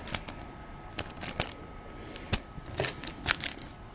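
Clear plastic packaging bag crinkling as it is handled and put down, a scatter of short, irregular crackles.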